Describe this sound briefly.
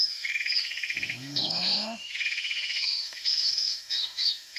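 Small songbirds calling.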